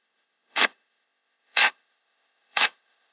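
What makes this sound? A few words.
ticking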